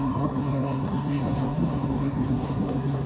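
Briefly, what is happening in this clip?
JR East 115 series electric multiple unit running, heard from the cab: a steady rumble of wheels on rail with a constant low hum and a faint higher whine from the traction motors.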